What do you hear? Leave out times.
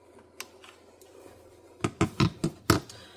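Handling noises from a folding phone and its charging cable being put down on a worktop: a single click.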